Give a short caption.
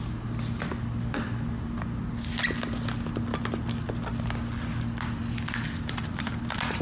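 Long latex modelling balloon being twisted and handled into a balloon dog: scattered short rubbery squeaks, creaks and crinkles. A steady low hum runs underneath.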